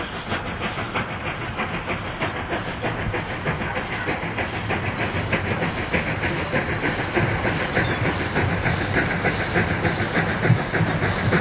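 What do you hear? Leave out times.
Ol49 steam locomotive working hard as it pulls a passenger train, its exhaust chuffing in a steady rhythm over hissing steam. It grows louder as the engine approaches and passes.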